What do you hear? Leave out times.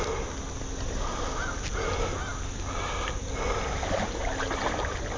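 A hooked fish thrashing and splashing at the surface of a pond, with rain falling on the water.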